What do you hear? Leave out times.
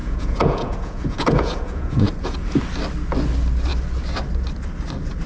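Torx screwdriver working the screws out of a car's rear door panel: a few sharp clicks and knocks of the tool against metal and plastic.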